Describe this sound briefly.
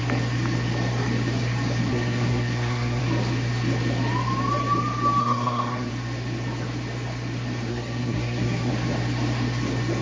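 Aquarium pump and filter running steadily: a constant low hum with water gurgling and trickling into the tank.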